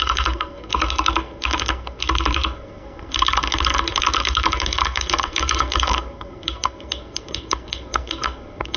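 Typing on a Motospeed CK61 mechanical keyboard with Kailh Box White switches. Each keystroke gives a sharp, audible click from the click bar inside the switch. A few short bursts of keystrokes are followed by a fast run of about three seconds, then a few scattered presses, and another fast run near the end.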